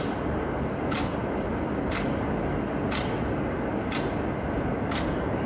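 Wall clock's second hand ticking, one sharp tick each second, seven ticks in all, over a steady low hiss.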